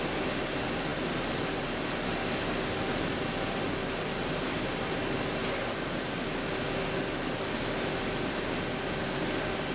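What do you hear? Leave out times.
Honor Seiki VL-66A vertical CNC lathe turning a brake drum: a steady machining noise with a constant whine of several held tones.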